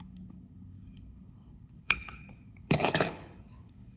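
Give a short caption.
Blue stained glass being broken and grozed away along a scored curve with grozier/breaker pliers: irregular sharp snaps and clinks as bits of glass crack off.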